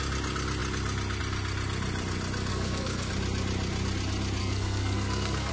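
Saab 900i 16V's 16-valve four-cylinder engine idling steadily, heard with the bonnet open.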